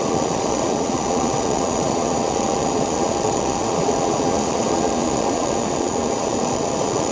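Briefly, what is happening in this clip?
3D-printed model jet engine running steadily.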